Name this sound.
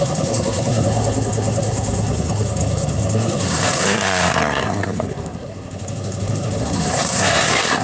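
truck exhaust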